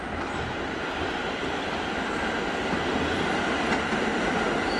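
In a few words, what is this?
subway train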